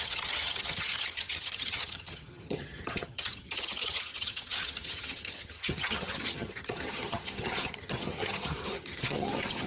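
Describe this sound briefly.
Plastic cover film on a stiff, glue-coated diamond-painting canvas crinkling and rustling as a plastic paint spreader is pushed across it to smooth out trapped air pockets, in irregular strokes with short sharp crackles.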